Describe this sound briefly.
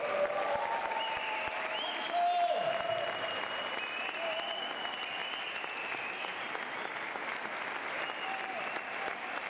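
Audience applauding steadily as the singing ends.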